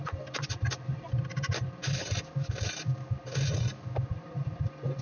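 Hand handling a steel square-tube window grill: a few sharp clicks, then three short rubbing scrapes in the middle.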